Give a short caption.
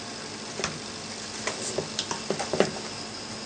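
Scattered light clicks and knocks of brass bus bars and plastic circuit breakers being set down and shifted on a board.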